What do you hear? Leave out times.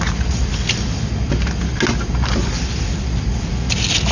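Hands handling a clear plastic CD jewel case and its paper booklet and obi strip: light paper rustles and small plastic ticks.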